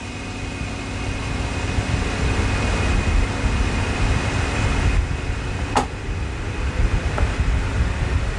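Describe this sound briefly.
Electric desk fan running: a steady whoosh of moving air with a constant hum and a thin high whine. The air from the fan reaches the unshielded microphone as a low rumble that swells and eases.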